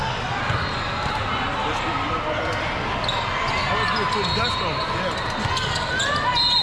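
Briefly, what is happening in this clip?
Indoor basketball game ambience in a large, echoing hall: a basketball bouncing on the wooden court over a steady babble of players' and spectators' voices. Brief high squeaks come in now and then.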